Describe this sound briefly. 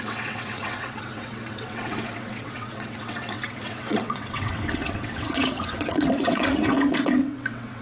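A 1979 American Standard Cadet elongated toilet flushing: water rushes down the bowl, eases to a steady swirl.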